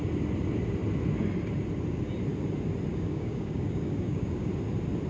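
Airliner cabin noise on the landing approach: the steady low rush of engines and airflow, heard from inside the passenger cabin.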